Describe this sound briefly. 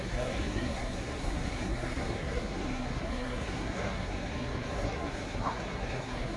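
Steady city street noise: a low traffic rumble with no single standout event.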